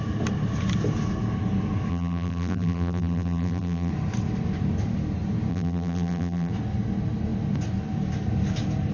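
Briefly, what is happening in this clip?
Steady low rumble of a local commuter train running, heard from inside the lower deck of its double-decker Green car, with a few faint clicks.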